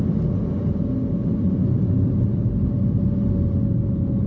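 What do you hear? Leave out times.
Steady rumble of a car's engine and tyres heard from inside the moving car's cabin.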